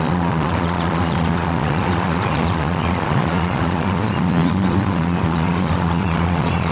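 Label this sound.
birds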